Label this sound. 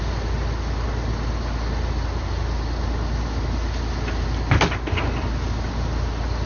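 boat engine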